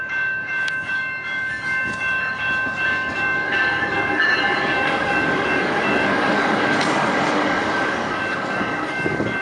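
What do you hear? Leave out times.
AMT commuter train passing close by.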